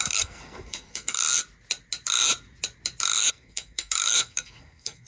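A carbon-fiber Replicant-clone balisong being flipped, its freshly lubed pivots swinging and its handles clacking. There are sharp clicks and short metallic rattles, the longer ones coming about once a second.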